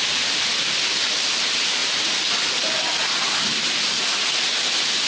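Heavy rain pouring onto wet paving, a steady, dense hiss of falling and splashing drops.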